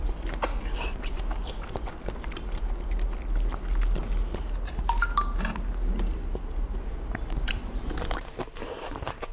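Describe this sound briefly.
Eating sounds: soft, wet chewing of jelly.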